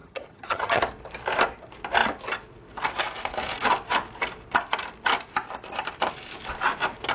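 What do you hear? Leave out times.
A hand-held metal scraper picking and scraping flaking rubberized undercoating and rust scale off a truck's steel frame, a rapid, irregular run of scrapes and clicks.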